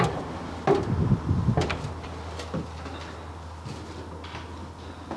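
Footsteps knocking on a fifth-wheel trailer's entry steps and floor as a person climbs in: a few irregular knocks, the loudest about half a second in, over a low steady hum.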